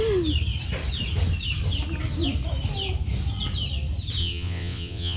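Chicks peeping repeatedly, several short falling cheeps a second, with a few lower clucks from chickens among them, over a low steady rumble.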